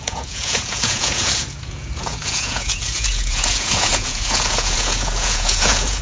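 Bubble wrap crinkling on and off as hands handle bubble-wrapped eggs in a cardboard box.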